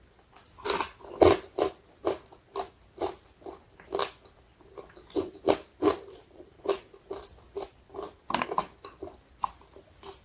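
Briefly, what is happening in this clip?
Close-mic'd crunching and chewing of crispy fried dried fish.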